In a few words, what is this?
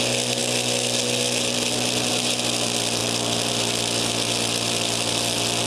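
snowblower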